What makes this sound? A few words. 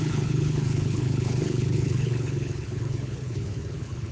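vehicle engine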